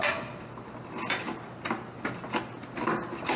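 Low-voltage control wires with crimped terminals being pulled and handled in a sheet-metal air handler cabinet: rubbing and scraping with a string of light, irregular clicks as the wires and connectors knock against the metal.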